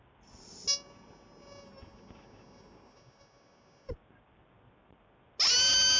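Rubber chicken squeezed twice: a long, steady squeal of about three seconds that cuts off with a click, then a very loud, shorter squawk that drops in pitch at its end.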